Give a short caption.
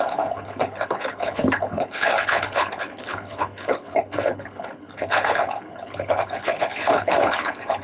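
Two beagles eating from stainless steel bowls: rapid, irregular clinking and scraping of teeth and tongues against the metal as they lick and gulp their food.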